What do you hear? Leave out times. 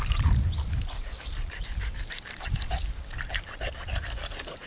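A thin stream of water trickling and splashing onto a shark carcass as it is slit open and gutted with a knife. Dull low thumps come and go throughout.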